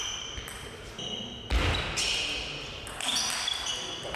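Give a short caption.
Table tennis rally: the celluloid-type plastic ball clicking off the rubber-faced bats and bouncing on the table, each hit a sharp click with a short high ping.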